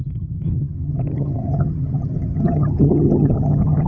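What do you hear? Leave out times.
Camera dipped into lake water.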